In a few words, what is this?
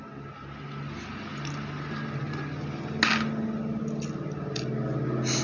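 coins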